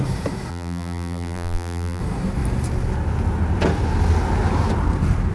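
Low rumble of a car's engine and road noise heard from inside the cabin while driving in traffic, growing a little louder about one and a half seconds in. A single brief click comes about two-thirds of the way through.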